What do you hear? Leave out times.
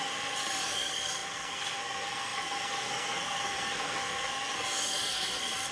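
Electric wood-cutting saw running with a steady whine.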